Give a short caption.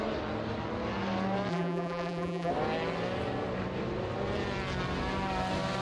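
Several compact stock cars racing on a dirt oval, their engines revving up and falling away over and over, several at once, as the cars go by.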